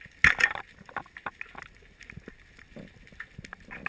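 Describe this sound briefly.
Underwater ambience heard through a GoPro's housing during a freediving breath-hold.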